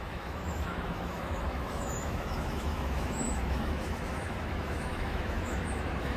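Steady low rumble of outdoor background noise at trackside.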